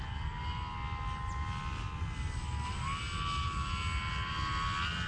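Electric motor and propeller of a Dynam Cessna 188 RC model plane flying overhead: a steady whine that steps up in pitch about three seconds in and again near the end, over a low rumble.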